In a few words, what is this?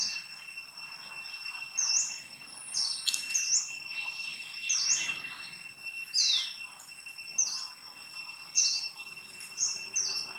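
bird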